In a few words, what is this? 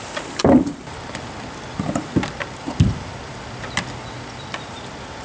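dog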